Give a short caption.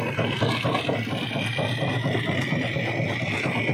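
Rock crusher at work: stone clattering and grinding in the crusher over the drone of heavy machinery.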